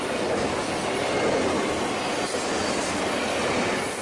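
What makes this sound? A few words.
train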